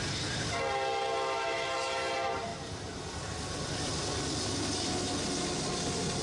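Raised-letter Nathan K5LA five-chime air horn on a Norfolk Southern diesel locomotive sounding one blast of about two seconds, starting about half a second in. The locomotive's engine and wheels rumble on the rails as it passes close by, and this continues after the horn stops.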